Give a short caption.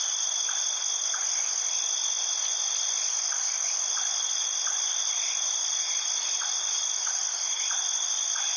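Steady, dense chorus of crickets with a high, continuous trilling.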